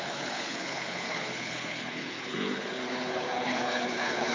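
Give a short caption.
Side-by-side UTVs driving past one after another, a continuous engine drone that swells and fades several times as each machine goes by.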